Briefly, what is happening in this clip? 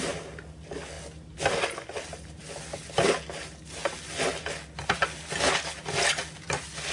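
Slime being squeezed and pressed by hand, giving irregular wet clicks, pops and squishes.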